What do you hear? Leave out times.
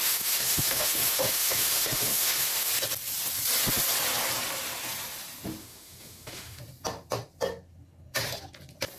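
Broccoli and carrots sizzling loudly in a hot wok.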